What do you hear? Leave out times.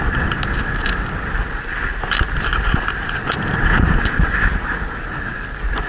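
Scattered clicks and knocks.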